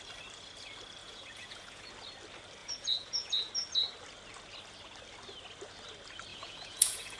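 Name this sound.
bird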